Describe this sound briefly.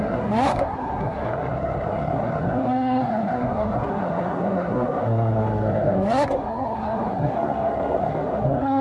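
C7 Corvette Stingray Z51's 6.2-litre V8 through its stock exhaust under hard acceleration, the note climbing with the revs and dropping sharply at each upshift, in two runs.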